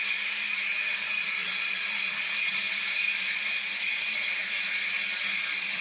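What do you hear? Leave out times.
Bosch GWS 8-100 CE angle grinder, converted to drive a 7-inch circular saw blade, running at low speed and cutting along a wooden board.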